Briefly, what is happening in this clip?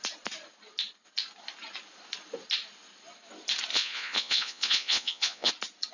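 Mustard seeds spluttering in hot coconut oil during tempering.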